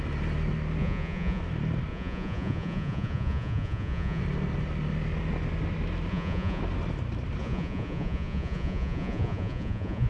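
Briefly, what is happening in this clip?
KTM 390 Adventure's single-cylinder engine running under way, its pitch rising and falling slightly with the throttle, over wind noise on the microphone.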